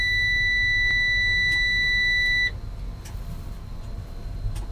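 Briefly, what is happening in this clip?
Keys rattling and clicking in the ignition switch of a 2003 Freightliner FL80.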